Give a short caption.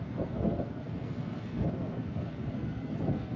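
Wind buffeting the microphone in gusts, with water washing past the hull, over the low running of the catamaran's engine in reverse as it backs down on the anchor.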